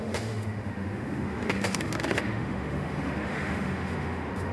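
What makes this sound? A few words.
voices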